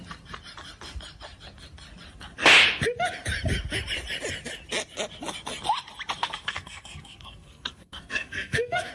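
A sudden, very loud burst of noise about two and a half seconds in, followed by repeated laughter broken up by short, sharp smacks.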